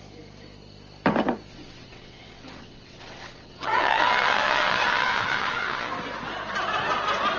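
Studio audience laughter that breaks out suddenly about three and a half seconds in and keeps going. Before it there is a low steady hum and one brief loud sound about a second in.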